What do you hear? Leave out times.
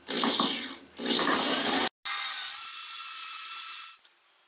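Electric drill boring a vertical hole into a metal I-beam clamp in a vise, the pilot hole for tapping a thread. Light clicks of handling come first.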